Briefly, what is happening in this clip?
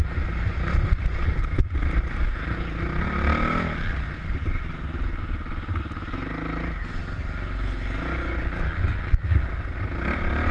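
Dirt bike engine heard from on board, revving up and easing off again and again while riding, with low wind rumble on the microphone.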